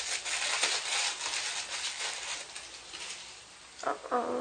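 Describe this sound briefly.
Tissue paper crinkling and rustling faintly as a small wrapped gift is unwrapped by hand.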